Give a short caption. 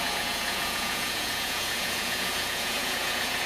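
Vertical band sawmill running and cutting lengthwise through a teak log: a steady machine noise with a held tone over dense noise.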